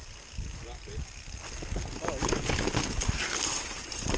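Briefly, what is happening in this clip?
Mountain bike setting off down a rough dirt trail.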